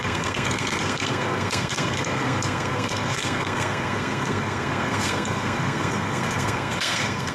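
Fingers pressing keys on a 4x4 membrane keypad: a run of light, irregular clicks and taps, with one much louder sharp click about six and a half seconds in. A faint steady high tone sits under it.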